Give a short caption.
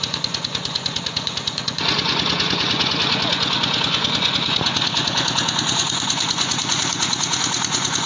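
Single-cylinder Peter diesel engine running steadily with a fast, even knock, driving a tube-well pump. Water gushes from two delivery pipes into a brick channel.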